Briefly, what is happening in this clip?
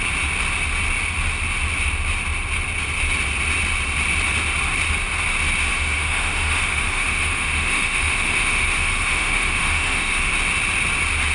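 Steady wind rush on the microphone with a low rumble from a moving vehicle, recorded by a camera mounted on its outside.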